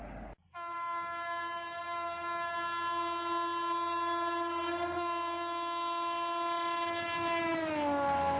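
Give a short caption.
A low steady rumble of a train running away down the line.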